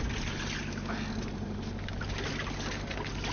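Boat motor running steadily, a low even hum with wind and water noise over it.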